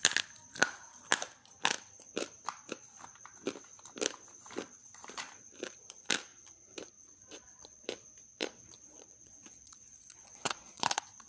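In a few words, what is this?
clay crunching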